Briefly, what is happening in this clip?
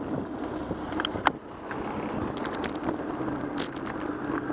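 Riding a bicycle through city traffic, heard from a bike-mounted camera: steady wind and road noise with frequent sharp clicks and rattles as the bike goes over bumps in the pavement, and motor traffic around it.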